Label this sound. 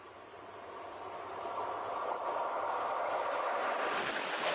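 train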